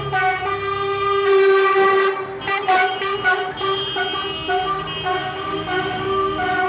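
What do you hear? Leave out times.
Lorry air horns sounding almost without a break, a held note with several tones stacked, over passing diesel truck engines.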